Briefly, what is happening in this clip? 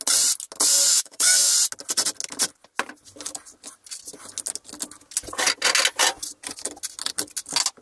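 Irregular clicks, taps and scrapes of a hand tool and plastic and metal parts as a Traxxas X-Maxx RC truck's chassis is taken apart, with a few denser bouts of scraping and rattling.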